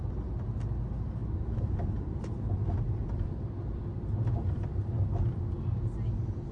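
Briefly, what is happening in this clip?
Steady low rumble of a car moving along a road, heard from inside the vehicle: engine and tyre noise with faint ticks here and there.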